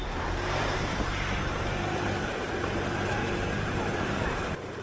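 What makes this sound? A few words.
vehicle horn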